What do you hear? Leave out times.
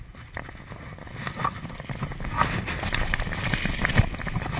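Mountain bike riding down a rocky dirt trail, its tyres rolling over dirt and rock and the bike rattling over bumps.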